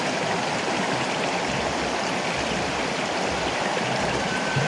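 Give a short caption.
River water flowing steadily, an even rush and burble of current over the riverbed.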